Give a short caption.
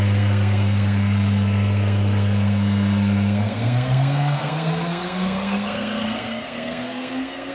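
Turbocharged Toyota 2JZ-GTE straight-six in a Nissan S13 doing a full-throttle dyno pull.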